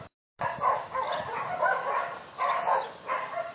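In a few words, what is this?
dog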